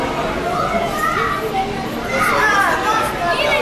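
Many children chattering and calling out at once, their voices overlapping into a steady babble.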